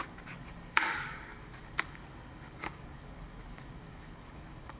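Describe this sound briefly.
Samsung Ativ S battery cover clicking and snapping as it is pried loose from its clips: about seven sharp clicks at irregular intervals, each with a brief ringing tail, plus a few fainter ticks.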